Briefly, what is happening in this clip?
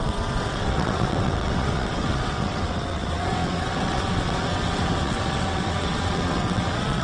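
DJI Phantom 2 quadcopter's motors and propellers whining, heard from the camera mounted on the drone, the pitch wavering up and down as the motors change speed. Wind rumbles on the microphone underneath.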